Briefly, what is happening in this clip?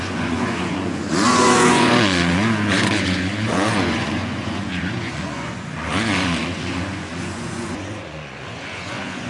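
250cc motocross bike engines revving hard and dropping off again and again as riders take jumps and corners, their pitch rising and falling with each burst of throttle.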